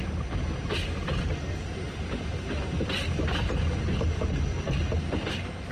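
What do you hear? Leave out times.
R68 subway train running at speed.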